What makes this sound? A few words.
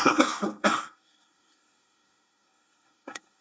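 cough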